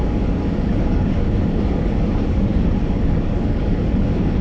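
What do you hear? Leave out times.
Volvo coach driving at highway speed, its engine and road noise heard steadily from the driver's cab.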